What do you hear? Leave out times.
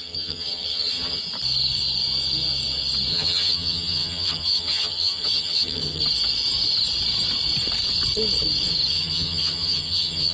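Steady high insect chorus, cricket-like.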